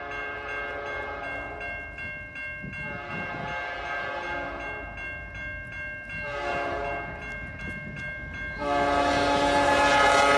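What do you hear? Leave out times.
Freight locomotive air horn sounding several blasts for a grade crossing, the last one long and loudest, over the steady ringing of the crossing bell.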